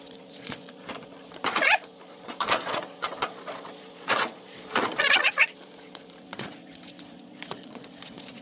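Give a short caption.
Sheet-metal floor patch panel being shifted and pressed into place in a truck cab floor: irregular metal clanks, rattles and scrapes, with a faint steady hum underneath.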